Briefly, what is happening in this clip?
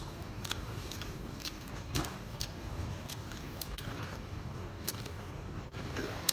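A person chewing close to the microphone, with irregular mouth clicks and smacks over a steady low hum.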